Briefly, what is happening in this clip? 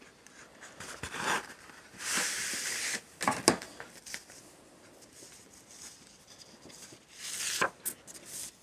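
Paper and thin card rustling and sliding in irregular bursts as LP inserts and a vinyl record in its white paper inner sleeve are handled and pulled out.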